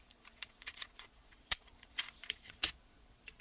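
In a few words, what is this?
plastic toy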